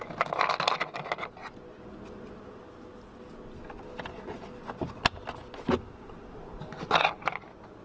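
Hands fitting plastic trim caps onto a van's interior door panel: scattered plastic clicks, taps and rustling, with a louder cluster of clicks about six and a half seconds in.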